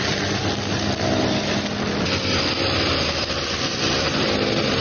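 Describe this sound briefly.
Petrol brush cutter with a nylon trimmer-line head running and cutting short grass, its engine revving up and easing off as it works.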